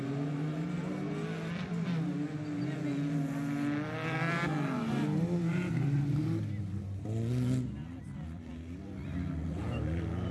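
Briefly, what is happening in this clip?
Several off-road racing buggy engines revving hard, their pitch repeatedly rising and falling as they accelerate and shift on a dirt track, several engines overlapping.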